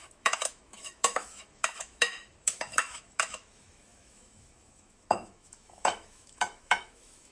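A spatula scraping and knocking against a plate while tossing a lentil salad, in short strokes about twice a second, with a pause of nearly two seconds midway.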